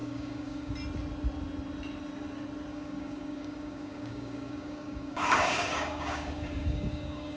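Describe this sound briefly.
Steady machine hum on one held pitch from the powered gear of a fairground ride being assembled.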